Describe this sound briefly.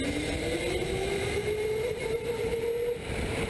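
Electric go-kart motor whining under a broad rush of tyre and wind noise.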